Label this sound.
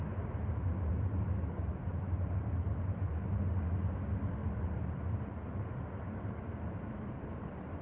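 waterfall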